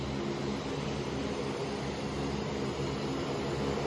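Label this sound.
floatplane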